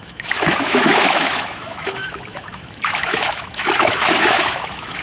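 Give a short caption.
Striped bass splashing at the surface as it is brought in to the bank. It comes in two bursts of splashing.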